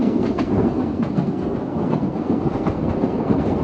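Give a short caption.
Bangladesh Railway Kurigram Express passenger train running at speed, heard from a carriage window.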